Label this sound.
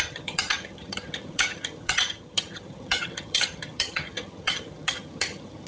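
saucepan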